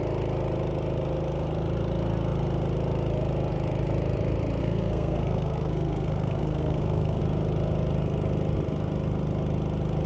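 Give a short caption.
Small boat engine running steadily under way, heard from on board.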